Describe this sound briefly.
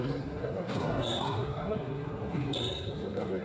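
Frontón rally.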